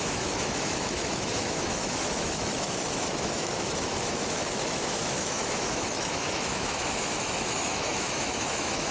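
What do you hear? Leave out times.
Steady noise of a car driving along a road: tyres on the asphalt, engine and wind, holding an even level.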